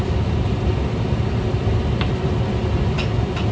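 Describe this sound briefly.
Wooden spoons stirring chunks of chicken and potato in a stainless steel pot.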